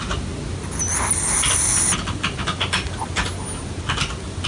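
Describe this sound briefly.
A sleeping Chihuahua breathing faintly through its nose.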